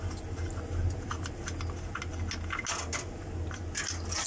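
Light, irregular clicks and scrapes as a transfer case drain plug on a 2009 Chevrolet Tahoe is turned out by hand. The clicks come faster toward the end, and a short splash follows as the old oil starts to run out.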